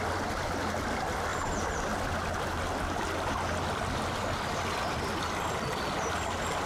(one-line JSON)
{"title": "Mont-Saint-Guibert, Belgique - The river Orne", "date": "2016-04-10 14:50:00", "description": "Recording of the river Orne, in a pastoral scenery.\nRecorded with Audioatalia binaural microphones.", "latitude": "50.63", "longitude": "4.63", "altitude": "94", "timezone": "Europe/Brussels"}